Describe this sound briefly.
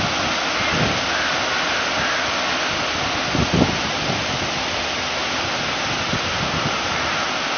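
Steady outdoor rush of wind and the ship's wake washing along the canal bank. Wind gusts buffet the microphone several times.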